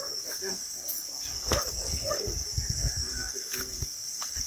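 A steady high-pitched insect chorus, with low thumps and rumbles from footsteps along a stone-edged paddy dike, loudest between about one and a half and three and a half seconds in.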